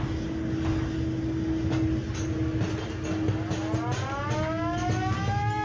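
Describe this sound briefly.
Ghost-train car rumbling and clattering along its track under a steady hum.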